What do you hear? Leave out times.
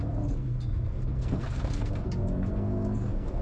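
Subaru Impreza's flat-four boxer engine heard from inside the cabin at racing pace, its note climbing and falling again and again through gear changes and corners.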